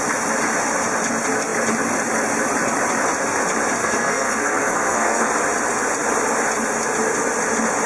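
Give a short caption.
Screw and washer assembly machine running: a steady, even hiss-like mechanical noise with no distinct knocks or beats.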